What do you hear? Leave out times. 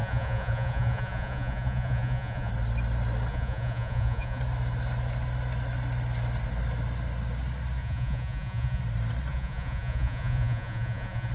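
Heavy diesel engine of earthmoving machinery running steadily, a low even hum that shifts slightly a couple of times.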